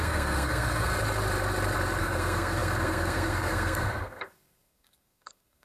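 Suzuki GS750E air-cooled inline-four engine idling steadily, then switched off about four seconds in, dying away within a fraction of a second. A couple of faint clicks follow.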